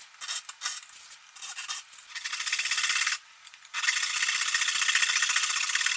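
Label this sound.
file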